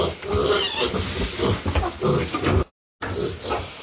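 Kunekune pigs grunting in short, irregular grunts. The sound cuts out briefly about three seconds in.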